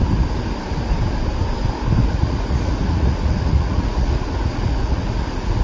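Steady, loud, machine-like rumbling noise with a faint steady high whine, unchanging throughout.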